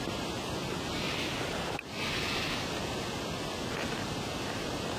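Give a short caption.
Steady rushing hiss of outdoor background noise.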